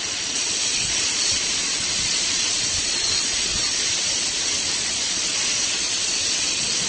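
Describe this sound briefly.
High-speed air-turbine dental handpiece running with its water spray, a steady high-pitched hiss as the bur cuts a model incisor for a crown preparation.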